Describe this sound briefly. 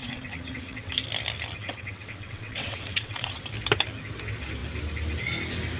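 Kittens playing on a tile floor: scattered light taps and clicks of paws and a small plastic toy ball knocking and rolling about.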